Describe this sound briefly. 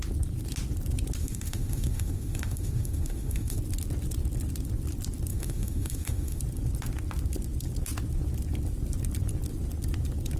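Wood campfire crackling, with irregular sharp pops throughout over a steady low rumble.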